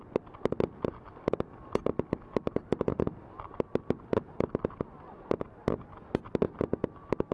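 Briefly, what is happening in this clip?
Fireworks finale.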